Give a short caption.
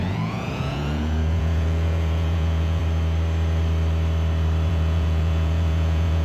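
Honda ST1100's V4 engine running.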